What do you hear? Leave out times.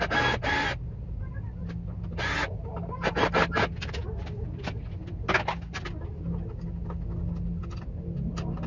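Cordless drill-driver backing screws out of boat hardware in a few short runs, with small clicks and scrapes of handling between them.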